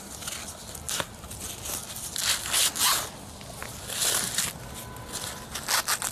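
Several short bursts of rustling, tearing noise, grouped in clusters with the loudest near the end.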